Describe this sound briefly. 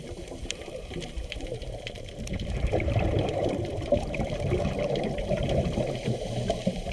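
Scuba diver's breathing heard underwater through a camera housing, muffled.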